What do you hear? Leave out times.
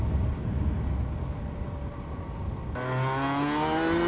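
Cagiva Mito 125 single-cylinder two-stroke engine under way with heavy wind rush, its pitch drifting slowly.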